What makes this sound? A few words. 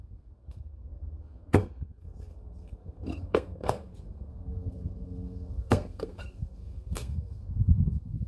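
knocks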